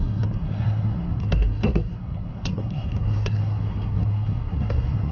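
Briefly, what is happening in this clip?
A heavy tow truck's engine idling steadily.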